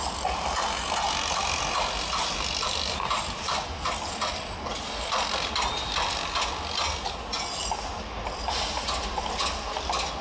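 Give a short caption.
Construction-site ambience: irregular metallic clicks and clanks over a steady low rumble.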